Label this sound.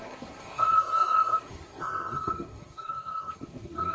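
reversing alarm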